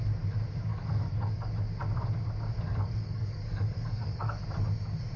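Vehicle driving over a rough dirt road: a steady low rumble of engine and tyres, with scattered short rattles and knocks as it jolts over the bumpy gravel surface.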